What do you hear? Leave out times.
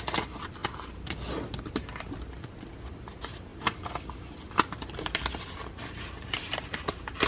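Paper banknotes being handled and slid into a plastic zip envelope in a ring binder.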